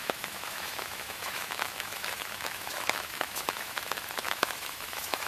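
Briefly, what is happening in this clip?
Rain falling steadily, with many individual drops striking close by as sharp ticks throughout.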